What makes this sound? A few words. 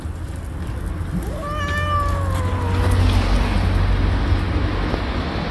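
cat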